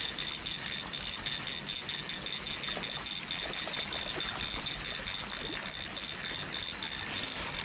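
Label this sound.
fishing reel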